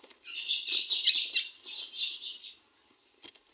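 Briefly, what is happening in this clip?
Pencil scratching on paper in drawing strokes.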